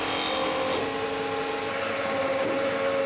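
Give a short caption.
CNC turning centre machining a spinning metal part: a steady mechanical whine made of several held tones, with a regular pulsing in it, as drill and turning tools cut.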